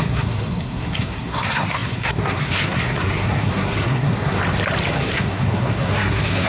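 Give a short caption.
Shallow water sloshing, with many small splashes and clicks scattered throughout, over a steady low hum.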